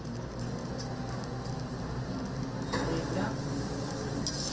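Toast fillings frying on a griddle, a steady sizzle, with two sharp clicks, about three seconds in and near the end.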